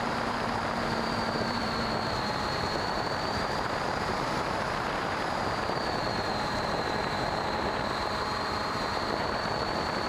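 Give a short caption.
Bixler RC plane's electric motor and propeller heard from the onboard camera: a steady high whine over rushing wind noise.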